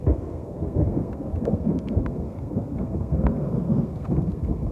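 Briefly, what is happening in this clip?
Thunder rumbling.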